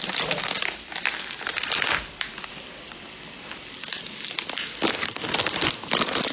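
Crinkling of the plastic wrapper of a Samyang instant ramen packet as it is opened and handled, in irregular bursts of crackles.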